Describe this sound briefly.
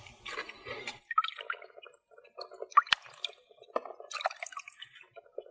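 A series of short food-preparation sounds: clinks and knocks of utensils and dishes, and water splashing and dripping as raw fish pieces are rinsed, with brief quiet gaps in between.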